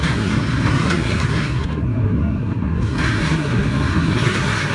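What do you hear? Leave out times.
Subway train heard from inside a moving car: a steady rumble with rail noise.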